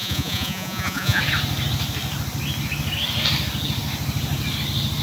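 Outdoor ambience: birds chirping and calling in scattered short phrases over a steady low rumble.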